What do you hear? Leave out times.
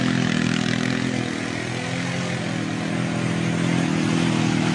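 ATV engine running at a steady mid speed as the quad circles, under a broad steady hiss.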